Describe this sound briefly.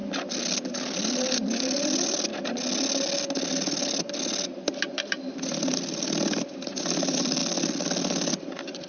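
Sandpaper rubbed by hand on a peroba rosa wooden knife-handle scale: a rasping hiss in irregular back-and-forth strokes with short pauses.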